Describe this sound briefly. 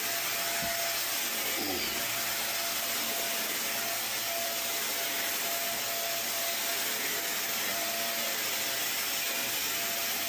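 Carpet steam-cleaning (hot-water extraction) machine running steadily: an even vacuum noise with one constant tone through it. A few short knocks sound over it.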